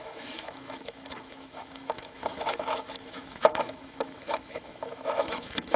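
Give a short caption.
Small plastic Bakugan ball toys handled close up: irregular clicks and taps of hard plastic pieces.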